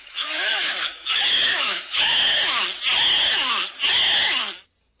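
Harbor seal pup calling: five loud, raspy cries in a row, each falling in pitch, then quiet.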